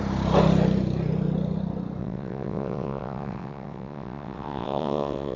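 Motor vehicles passing on the road: one passes close, loudest about half a second in and fading over the next few seconds, and another comes up around four and a half seconds in.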